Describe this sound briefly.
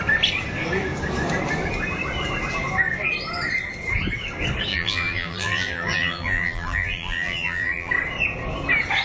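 White-rumped shama singing: a near-continuous stream of short whistled and chirping notes, some sliding up or down in pitch.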